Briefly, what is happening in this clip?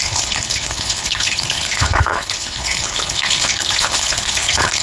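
Battered onion rings and purple sweet potato deep-frying in hot oil in a wide pan: a steady crackling sizzle.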